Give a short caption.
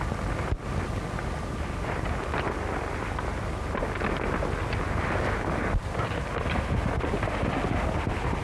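Gunshots on an old film soundtrack: several sharp shots scattered through.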